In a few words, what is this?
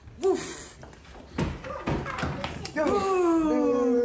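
children singing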